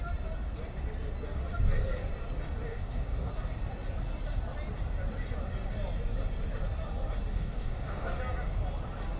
Vilnius, Lithuania, at Uzupis Angel sculpture
A sculpture of an angel was placed in the central square of Užupis ("art" part of Vilnius). The bronze angel, has become the symbol of Užupis. Just standing at the sulpture and listening...